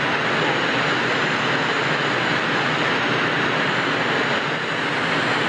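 Steady rushing hiss of a robotic car-body paint booth: booth airflow and the paint robots' spray heads running without a break.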